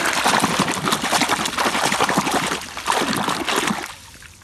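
Water splashing and sloshing as a hand scrubs a toy auto rickshaw under the surface of pond water. The splashing dies down about four seconds in.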